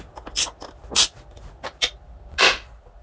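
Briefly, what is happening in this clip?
Irregular sharp clicks and knocks of hand work on a motorcycle's rear wheel, chain and chain adjusters, about fifteen of them, scattered unevenly.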